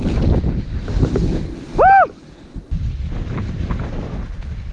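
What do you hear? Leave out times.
Wind buffeting an action camera's microphone and a snowboard sliding over packed snow on a downhill run.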